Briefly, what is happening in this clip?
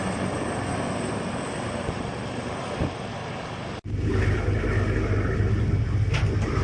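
A helicopter flies over open sea, a steady rushing engine and rotor noise.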